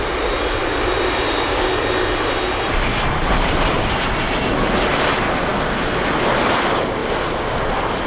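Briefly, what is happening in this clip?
Engine noise from an Airbus A330-900 (A330neo) airliner's turbofans as it touches down and rolls out on the runway. There are a few steady humming tones within the engine noise.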